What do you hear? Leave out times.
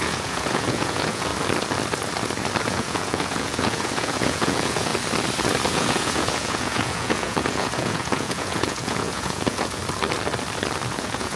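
Heavy rain pouring down in a steady, dense hiss of countless raindrops hitting the ground.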